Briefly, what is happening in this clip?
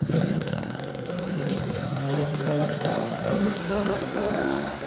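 Power sprayer's small petrol engine catching on a pull of the recoil starter and running, its speed rising and falling repeatedly.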